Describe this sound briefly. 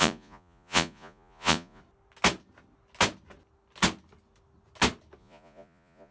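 Electric nailer and staple gun firing fasteners into pallet-wood boards.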